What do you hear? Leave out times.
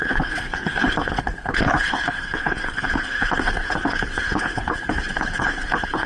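Mountain bike rolling fast down a rough dirt trail: continuous rattling and clattering of the bike over the bumpy ground, with tyre noise on dirt and a steady high whine underneath.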